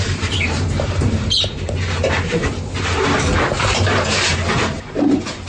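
Caged pet budgerigars chirping and squawking in short, scattered calls, with a loud low knock about five seconds in; a steady low hum runs underneath.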